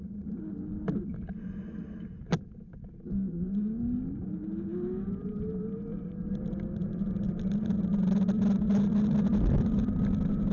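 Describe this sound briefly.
A road vehicle pulling away: a few sharp clicks.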